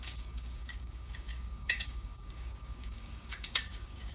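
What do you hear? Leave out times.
Sparse light clicks and ticks of small hardware and plastic being handled.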